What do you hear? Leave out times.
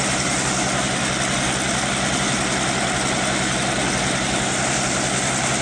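An engine running steadily.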